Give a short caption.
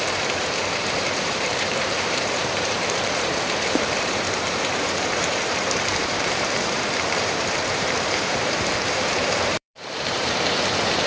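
Steady rain falling on trees and grass, an even hiss with no distinct drops standing out.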